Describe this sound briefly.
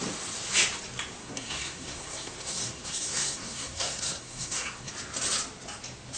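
Pen scratching across paper on a drawing pad, in a series of short strokes with uneven pauses between them.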